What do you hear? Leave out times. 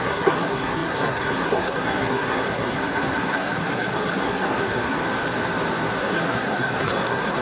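Steady hum of kitchen ventilation with a couple of steady tones. A few faint clicks and snaps from a paring knife trimming the tough outer layer off a baby artichoke are scattered through it.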